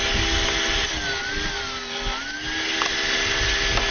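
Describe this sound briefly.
Table saw running and ripping large wooden sheets. Its whine sags in pitch each time the blade bites into the board and climbs back up as it frees, over and over through a steady cutting hiss.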